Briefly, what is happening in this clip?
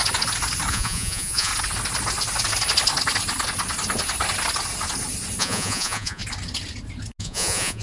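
Aerosol spray paint can hissing as paint is sprayed: one long continuous spray.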